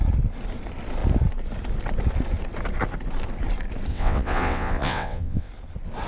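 Wind buffeting the microphone over the rumble and rattle of a Cube Stereo mountain bike riding fast down a dirt singletrack, with repeated thuds as it hits bumps.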